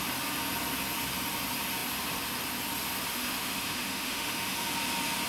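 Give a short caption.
Large stationary band sawmill running steadily while boards are sawn, a constant mechanical noise with a steady high whine.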